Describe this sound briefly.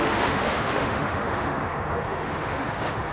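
Sea washing against shoreline rocks.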